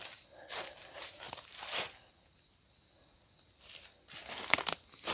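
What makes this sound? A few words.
footsteps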